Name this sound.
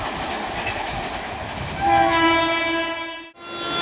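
train horn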